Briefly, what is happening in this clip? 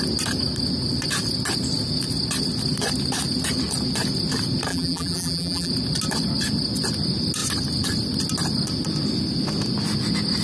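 A steady high chirring of insects, with scattered light clicks of a plastic fork against a camping cookset pot.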